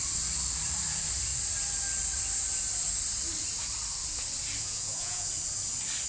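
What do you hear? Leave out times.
Insects droning steadily at a high pitch, with no break.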